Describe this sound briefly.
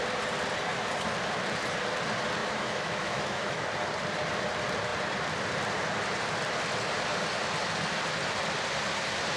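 O-gauge model freight train rolling past on three-rail track: a steady rushing clatter of metal wheels on the rails.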